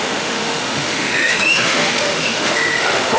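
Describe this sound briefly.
Freight train of tank wagons rolling past close by.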